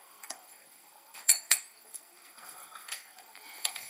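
Teaspoon stirring sugar into a mug, clinking against its side: several light clinks, the loudest two in quick succession about one and a half seconds in.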